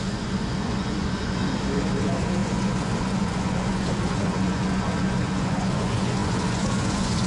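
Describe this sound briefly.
Steady low hum and rush of a commercial burger kitchen's grill line, its griddle, fryers and ventilation running without a break.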